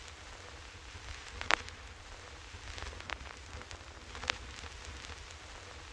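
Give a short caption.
Outdoor rain, heard as a steady hiss with scattered sharp ticks of drops and a low rumble of wind on the microphone.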